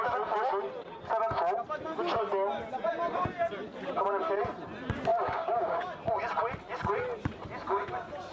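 Players and onlookers talking over one another, with a basketball bouncing on a hard court now and then.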